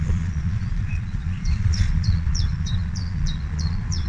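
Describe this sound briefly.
Wild songbirds singing.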